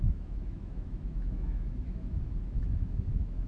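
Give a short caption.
Drag-race cars, a Chevrolet Camaro and a Chevelle, making a full-throttle pass.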